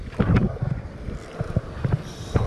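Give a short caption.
Wind buffeting the microphone over surf breaking and washing across a rock shelf.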